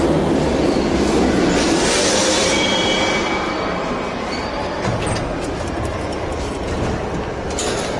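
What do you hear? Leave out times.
A metro train running into the station and braking to a stop: the motor whine falls steadily in pitch as it slows, over the rumble of wheels on rail.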